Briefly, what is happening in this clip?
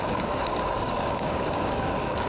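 Steady rush of wind over a bike-mounted GoPro and tyre noise from an M5 carbon high-racer recumbent bicycle on a fast downhill over asphalt.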